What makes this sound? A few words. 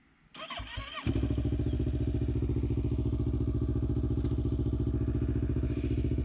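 ATV engine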